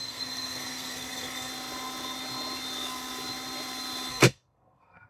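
Cordless drill running steadily, spinning a small wire wheel lightly against the keeper grooves of an engine valve stem to clean them. The whine stops with a sharp click about four and a half seconds in.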